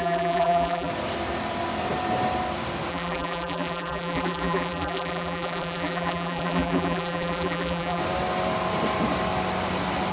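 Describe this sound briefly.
Tobu 8000 series electric train running at speed, heard from inside a passenger car: the motors and gears whine in several steady tones that drift slowly in pitch, over the rumble of wheels on rails.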